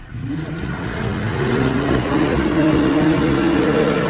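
4x4 SUV engine revving hard under load in deep mud. Its pitch climbs over the first two seconds and then holds at high revs, growing louder as it approaches, with tyres churning through mud and water.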